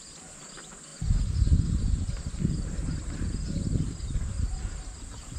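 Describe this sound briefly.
Crickets and other field insects chirping steadily.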